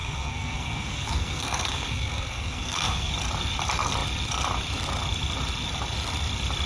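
Small motor of an electric spinning feather cat toy whirring quietly, with a few light taps as a cat paws at the spinning feathers.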